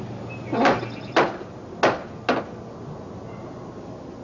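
Knuckles knocking on a front door: four knocks, about half a second apart.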